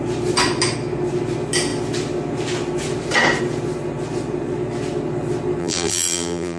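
Microwave oven running with a steady hum, while dishes and utensils give a few light clinks and knocks. The two loudest knocks come about three and five and a half seconds in.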